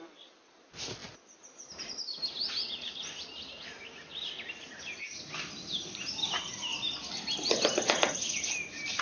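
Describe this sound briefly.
Sharp scrapes and taps of a small metal trowel working damp sand, with plastic being handled, over birds chirping throughout.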